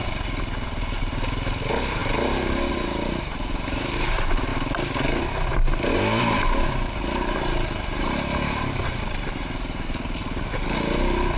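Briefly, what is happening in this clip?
Enduro dirt bike engine running with the revs rising and falling as it rides a rough trail.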